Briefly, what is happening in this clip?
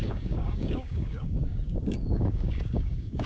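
Wind buffeting the camera microphone on open water: a heavy, gusty rumble that swells and eases throughout.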